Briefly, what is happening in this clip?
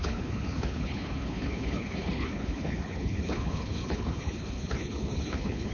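Heritage railway passenger coaches rolling past close by: a steady rumble of wheels on rail, broken by irregular sharp clicks as the wheels cross rail joints and pointwork.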